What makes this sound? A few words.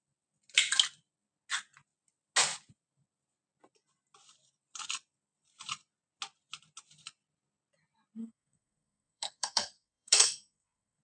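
food handling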